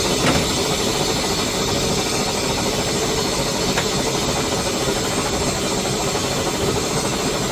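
Steady hiss and low rumble of the 1859 steam yacht Gondola under way, with a single sharp knock about half a second in.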